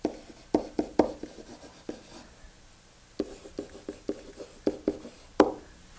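Stylus tapping and scratching on a writing surface as words are handwritten: a series of irregular light taps, with a louder one near the end.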